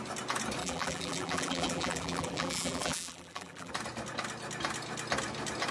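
Challenge 1S 3 hp hit-and-miss hoisting engine running, with a fast regular mechanical clatter and one louder beat about two and a half seconds in.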